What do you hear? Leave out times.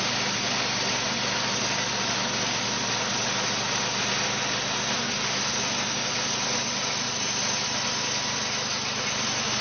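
Small gas engine of a portable bandsaw mill running steadily while the band blade cuts lengthwise through a white ash log.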